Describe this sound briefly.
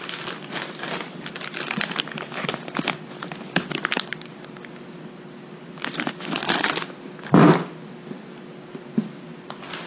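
Plastic retail bags holding small brass pipe fittings crinkling in irregular handfuls as they are handled and set down.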